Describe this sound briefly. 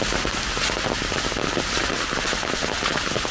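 Steady rainfall with many separate drops striking close by, swelling louder briefly a few times.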